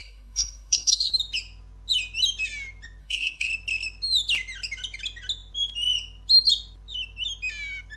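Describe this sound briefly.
Oriental magpie-robin (kacer) singing loudly and without pause.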